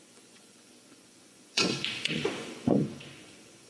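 Snooker shot: a sharp click of the cue tip on the cue ball, a second crisp click as the cue ball strikes the yellow, then a duller knock as the yellow hits the far cushion. It is a missed long pot.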